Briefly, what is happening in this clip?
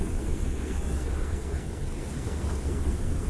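Wind buffeting a phone's microphone: a low, rumbling noise that swells and fades.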